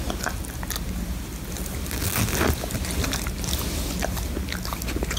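A dog crunching and chewing a hard treat, with the loudest crunches a little over two seconds in, then lighter chewing clicks.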